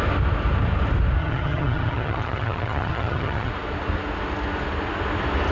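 Boeing 787-9's twin GEnx-1B turbofans running at low taxi power as the airliner turns onto the runway: a steady low rumble with a faint hum above it, louder for the first two seconds and then easing a little.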